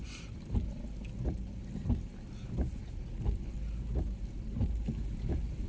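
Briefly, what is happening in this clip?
Car driving on a wet road, heard from inside.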